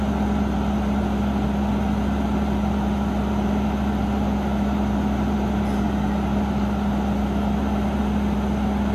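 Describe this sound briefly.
Autocar ACX garbage truck standing still with its engine idling.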